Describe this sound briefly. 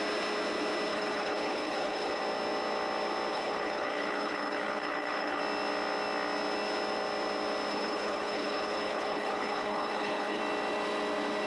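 Turbine helicopter in cruise, heard from inside the cabin.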